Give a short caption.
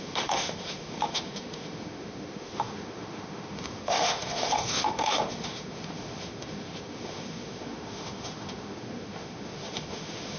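Paper cups being picked up and set down one at a time: scattered short, light taps and rustles at irregular intervals, some in quick little clusters, over a quiet room.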